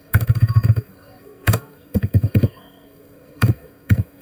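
Typing on a computer keyboard: a fast run of keystrokes near the start, a shorter run a little later, then a few single key clicks spaced apart near the end.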